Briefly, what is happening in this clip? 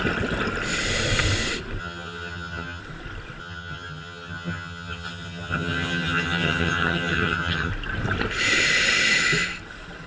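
Scuba diver breathing through a regulator underwater.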